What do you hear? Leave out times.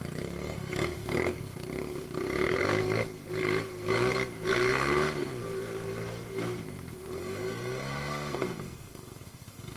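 A vehicle engine revving up and down again and again in uneven surges, as if working over rough trail ground.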